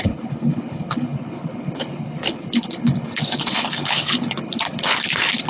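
Hockey trading cards handled by gloved hands: a few scattered light clicks, then a dense run of quick clicks and rustles from about two and a half seconds in as cards are flipped through and set down.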